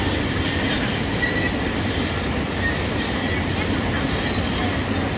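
Hyundai crawler excavator travelling on its steel tracks: a steady mechanical rumble of engine and track running gear, with short high squeaks now and then.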